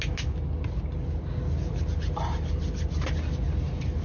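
Hands rubbing together, likely sanitising with rubbing alcohol, after two short sharp clicks near the start. Under it runs the steady low hum of a car engine idling.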